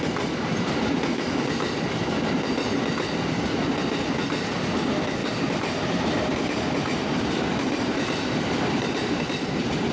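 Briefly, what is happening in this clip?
Freight train of tank wagons hauled by an EF510 electric locomotive rolling closer, its wheels clicking over the rail joints more and more often and growing louder.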